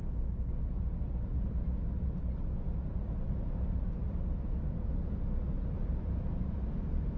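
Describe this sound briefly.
Scania S500 truck's 13-litre inline-six diesel running with a steady, even low drone, mixed with tyre and road rumble as the truck drives along.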